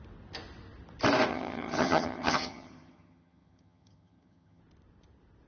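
Rapid mechanical clatter inside a metal charging cabinet: a click, then three short rattling bursts in quick succession.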